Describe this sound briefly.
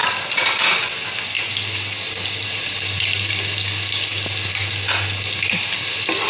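Chopped onion frying in hot oil in a pot and stirred with a wooden spatula.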